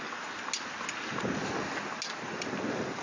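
Steady outdoor background noise with wind on the microphone, and a few faint clicks.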